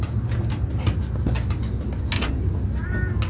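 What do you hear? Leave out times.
Domestic cat giving two complaining meows as a puppy climbs on it.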